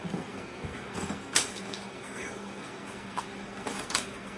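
Indoor handling sounds: a few soft knocks and clicks over a low, steady hum, the sharpest click about one and a half seconds in.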